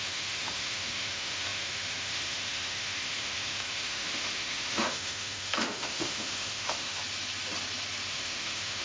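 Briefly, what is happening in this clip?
Pork and vegetables sizzling steadily in a hot frying pan while being stir-fried.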